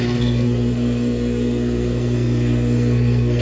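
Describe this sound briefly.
Table-mounted industrial-style sewing machine with its motor humming steadily.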